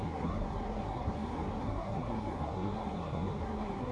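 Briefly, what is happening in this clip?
Steady cockpit noise of a Boeing 737-800 taxiing, its engines at idle, with a low hum.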